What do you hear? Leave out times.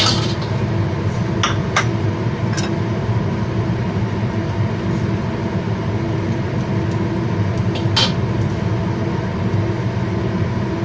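Metal spatula scraping and clinking against a wok in scattered bursts as stir-fried food is scooped out onto a plate, over a steady background hum.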